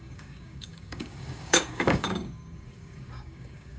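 A single sharp clink of a metal kitchen utensil against a hard surface a little under two seconds in, followed by a few softer knocks and clatters, over quiet kitchen room tone.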